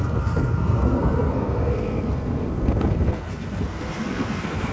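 Roller coaster train rumbling along its track, with wind buffeting the microphone. The rumble drops a little about three seconds in.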